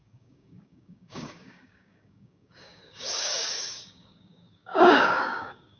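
A person forcefully breathing out three times: a short puff about a second in, then a longer, airy hiss, then a fuller, lower huff near the end, the loudest of the three.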